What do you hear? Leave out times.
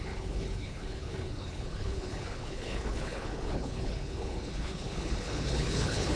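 Norfolk Southern double-stack container train's well cars rolling past: a steady rumble and rattle of wheels on the rails.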